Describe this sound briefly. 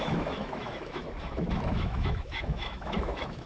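Wind gusting over the microphone on a small fishing boat at sea, an uneven low rumble, with water lapping against the hull and several light knocks.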